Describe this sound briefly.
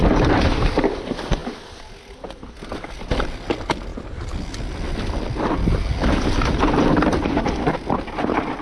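Mountain bike descending a rough dirt trail: tyres rumbling over dirt and rocks, the bike rattling and knocking over bumps, with wind rushing over the microphone.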